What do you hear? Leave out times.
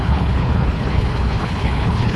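2018 Isuzu NQR truck's engine idling steadily.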